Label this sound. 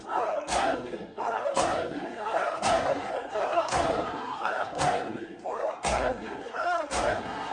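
crowd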